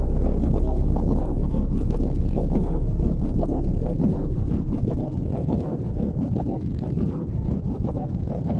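Snowbike engine running under load while riding through deep powder, heard as a rough, muffled drone mixed with wind buffeting on the microphone, easing slightly toward the end.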